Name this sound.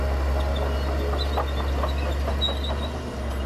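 diesel engine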